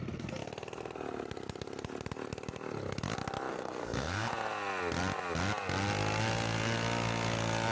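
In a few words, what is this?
chainsaw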